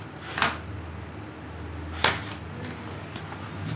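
The seal on a cardboard product box being cut, heard as two short, sharp cutting sounds about a second and a half apart, over a faint steady low hum.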